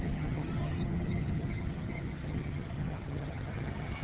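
Outdoor ambience: a steady low rumble with rows of rapid, high insect chirping and a few short chirps.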